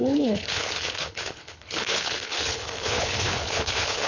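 A clear plastic bag of wrapped sweets crinkling as it is handled and pulled open, in irregular rustling bursts. A short vocal sound comes right at the start.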